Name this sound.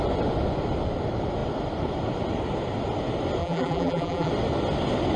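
ocean surf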